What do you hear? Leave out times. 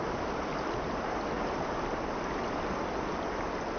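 Shallow river water flowing over a rocky bed and breaking around boulders: a steady, unbroken rush of water.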